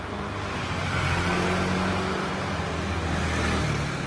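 Street traffic: a motor vehicle passing, its engine hum and road noise swelling about a second in and easing off near the end.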